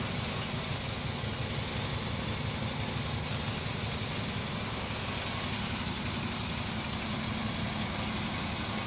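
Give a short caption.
Fishing boat's engine running steadily under way, heard from inside the cabin, with a fast even low throb and a constant rushing noise over it.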